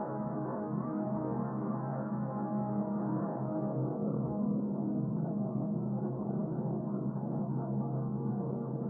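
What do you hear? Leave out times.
Gong played in reverse: a steady, dense drone of many overlapping overtones, with no strikes heard.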